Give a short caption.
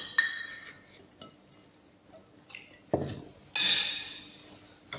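Fingers scooping and tapping food on a ceramic plate while eating by hand. There are a few sharp clinks.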